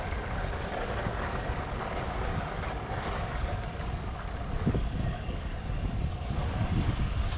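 Steady outdoor background noise: a low, uneven rumble under a fainter hiss.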